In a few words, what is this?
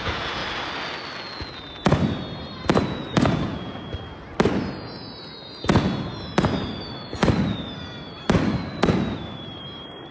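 fireworks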